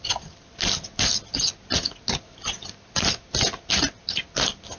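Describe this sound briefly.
Deck of fortune-telling cards being shuffled by hand: a quick, irregular run of soft card snaps and slaps.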